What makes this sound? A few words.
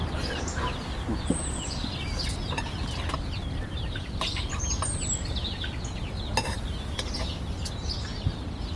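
spoon on dishes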